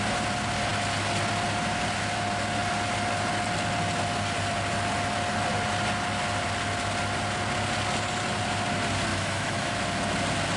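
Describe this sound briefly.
Tractor engine running steadily under load, driving a PTO forestry mulcher whose rotor grinds standing poplars into the ground.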